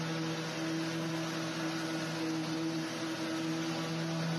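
Electric power sander running on a drywall wall patch, hooked by hose to a vacuum dust extractor: a steady hum with one constant low pitch over a broad rushing noise.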